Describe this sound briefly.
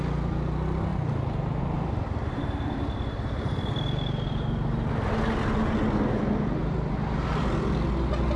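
Motor scooter riding along a road: its small engine running steadily under heavy wind rush on the microphone, with large trucks rumbling close alongside.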